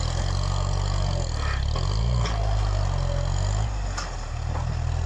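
Tractor engine running steadily under load as its front blade pushes through grass and soil. The engine note dips and picks up again about one and a half seconds in, with a few short knocks.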